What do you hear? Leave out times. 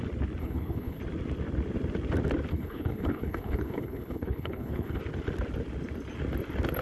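Mountain bike rolling fast downhill over a rocky dirt trail: tyres crunching over dirt and stones, with frame and chain rattling in constant small knocks, and wind rushing over the microphone.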